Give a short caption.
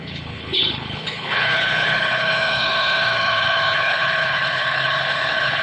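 A click.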